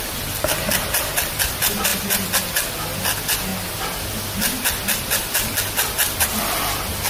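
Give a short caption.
Barbed felting needle jabbed repeatedly into wool.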